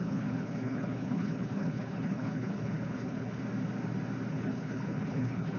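Steady, unchanging machine whirring, heaviest in the low range, as from a running fan or motor.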